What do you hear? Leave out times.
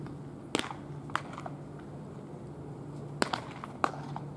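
Baseballs smacking into leather gloves during a game of catch: about fifteen sharp pops at irregular intervals, some close and loud, others fainter from pairs further off. A steady low hum runs underneath.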